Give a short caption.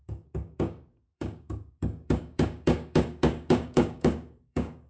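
Hammer driving the nails of a new-work electrical box into a wooden stud.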